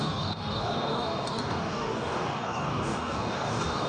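Steady background noise, an even hiss and rumble with no distinct events, in a pause between speech.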